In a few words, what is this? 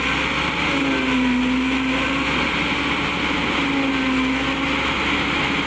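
tractor engine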